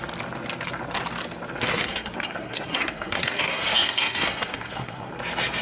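Frozen spinach being shaken out of its bag into a steaming steel pot: a run of irregular crackles and ticks as the frozen clumps and packaging are handled.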